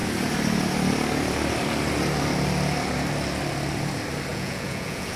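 Road traffic at a street junction: vehicle engines running, a steady low hum over a wash of traffic noise, fuller in the middle of the stretch.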